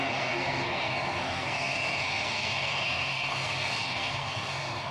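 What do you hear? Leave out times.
Twin-turboprop ATR airliner's engines and propellers running steadily as it rolls along the runway: a continuous drone with a high whine over it.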